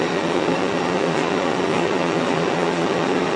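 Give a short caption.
Citizen M20 Type III CNC Swiss-type lathe running, a loud steady machine whir with several steady hum tones from its spindles and drives.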